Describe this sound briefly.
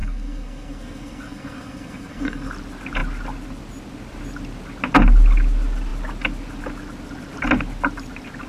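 Sea water sloshing and slapping against a fishing kayak's hull, heard close from the kayak itself.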